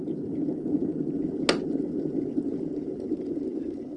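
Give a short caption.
Stainless-steel electric kettle boiling.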